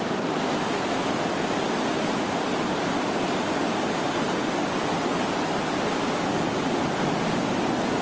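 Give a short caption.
River rapids and small falls of whitewater rushing over rocks: a loud, steady rushing of water that holds even throughout.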